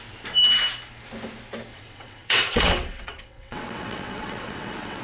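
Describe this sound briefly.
A wooden dorm door being handled.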